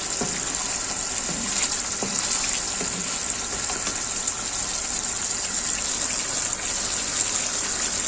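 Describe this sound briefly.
Beef rendang bubbling and sizzling in a wok, its coconut-milk sauce almost cooked down, with a few light knocks of a wooden spatula against the pan.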